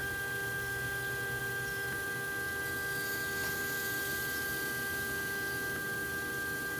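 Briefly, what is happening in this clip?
Electric pottery wheel spinning at a steady speed: a constant high-pitched motor whine over a low hum.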